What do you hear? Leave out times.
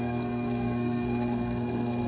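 Electric potter's wheel running.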